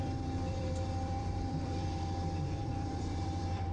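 A Multidocker log-handling machine running under load as its grapple lifts a bundle of pulpwood logs: a steady low engine drone with a steady high-pitched whine over it.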